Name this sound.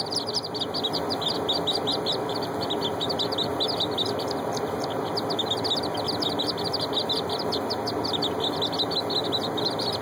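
duckling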